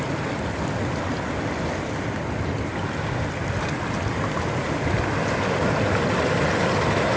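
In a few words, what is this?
ocean waves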